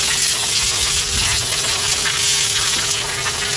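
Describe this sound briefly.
Ventrac 4520 tractor running steadily: a constant drone with a steady hum and a broad hiss over low rumble.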